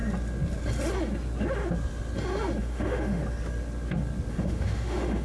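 Tesla Model S brake pedal squeaking again and again as it is pressed and let up: a run of short squeaks that rise and fall in pitch, with a couple of faint clicks, over a low steady hum.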